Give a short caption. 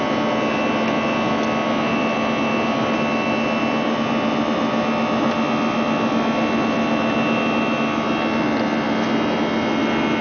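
Airbus A319 jet engines heard from inside the passenger cabin in flight: a steady drone with several steady whining tones over it.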